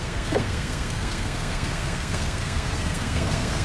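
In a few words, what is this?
rain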